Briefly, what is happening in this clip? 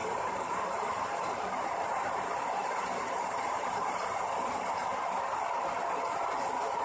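Coil stretch wrapping machine running as it wraps a bicycle tyre in stretch film: a steady mechanical whir from the rotating wrapping ring and tyre drive rollers.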